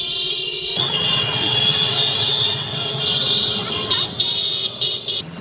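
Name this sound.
vehicle horn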